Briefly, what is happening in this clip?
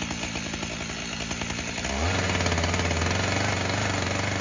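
Two-stroke chainsaw, mounted on a chainsaw mill, running at idle with a steady rapid pulse.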